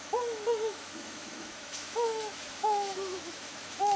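A man hooting with pursed lips: about five short hoots, some in quick pairs, each rising and then dipping in pitch.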